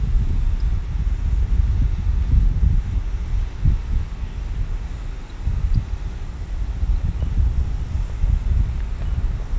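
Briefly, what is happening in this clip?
Wind buffeting an outdoor microphone: a low, uneven rumble that surges and eases, over a faint, steady high-pitched whine.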